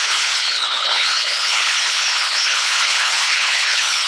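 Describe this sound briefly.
Steady rushing hiss of wind over the microphone of a camera riding on a moving motorcycle.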